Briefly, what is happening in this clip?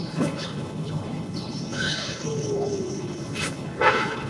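Outdoor animal calls.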